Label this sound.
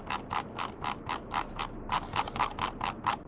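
computer clicks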